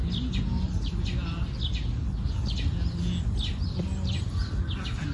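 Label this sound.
bird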